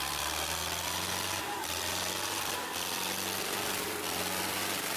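Sonalika tractor's diesel engine running loudly at steady high revs.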